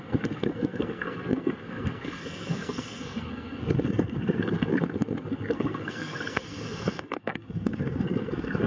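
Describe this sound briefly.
A scuba diver breathing through a regulator underwater.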